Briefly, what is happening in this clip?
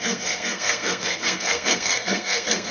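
Hand saw cutting through the old wooden axe handle where it meets the head.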